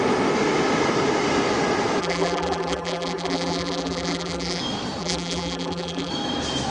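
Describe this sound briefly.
London Underground District Line trains.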